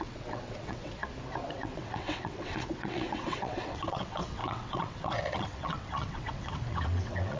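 New engine oil glugging and gurgling as it is poured from a plastic jug through a funnel into a car engine's oil filler, with irregular wet crackles. A low steady tone builds near the end.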